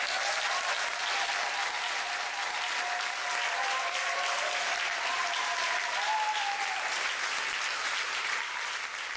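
Audience applauding steadily, with a few drawn-out cheering voices over the clapping.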